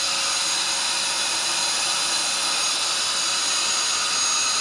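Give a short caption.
Kärcher WD1 wet and dry vacuum cleaner switched on.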